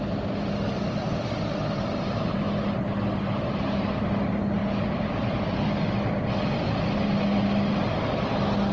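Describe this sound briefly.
Large diesel farm tractors in a slow convoy, engines running with a steady low hum.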